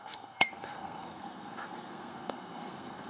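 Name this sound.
baseball bat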